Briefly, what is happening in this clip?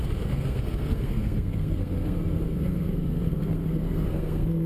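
Car engine heard from inside the cabin while being driven on a race track, its pitch climbing under acceleration and holding steady in between, over constant road and wind noise.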